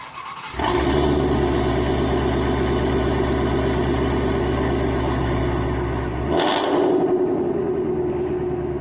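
A motor vehicle engine starting up about a second in and running loud and steady, with a sharp flare near the seven-second mark, after which its deep low rumble drops away.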